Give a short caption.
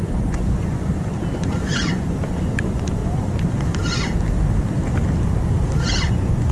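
Spinning reel being cranked in the rain, under a steady low rumble.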